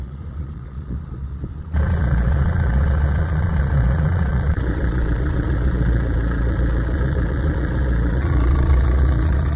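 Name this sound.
tractor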